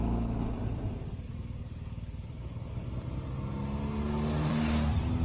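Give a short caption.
Motorcycle engine running under way with wind rush, its pitch stepping up and down with the throttle and gears.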